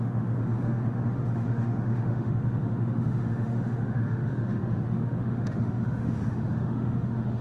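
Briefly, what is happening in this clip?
Running noise inside the cabin of an N700-series Shinkansen travelling at speed.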